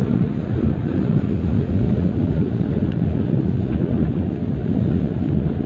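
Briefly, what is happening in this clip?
Jet airliner cabin noise while the aircraft rolls along the runway: a loud, steady, deep rumble of the engines and the wheels on the runway, heard from inside the cabin.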